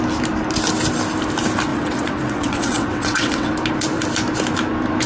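Cardboard basketball trading cards being handled and flipped through one by one, giving faint scattered clicks and light rustles, over a faint steady hum.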